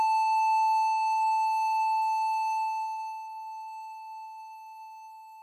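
Heart monitor flatline: one long, droning tone, the sign that the patient's heart has stopped. It holds steady, then fades away over the second half.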